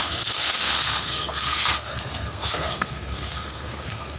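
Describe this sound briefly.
Rustling of tall grass and leaves as a bamboo pole carrying a bird mist net is pushed through the brush, swelling and fading in irregular bursts.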